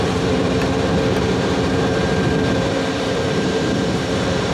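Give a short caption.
Amtrak GE P42DC diesel locomotive arriving slowly, its engine running steadily and growing louder as it nears.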